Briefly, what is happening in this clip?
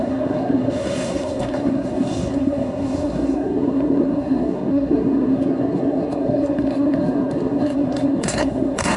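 Stick (MMA) arc welding with a Migatronic Focus Stick 160.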